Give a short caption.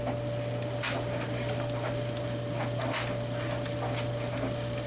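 Grandfather clock movement ticking.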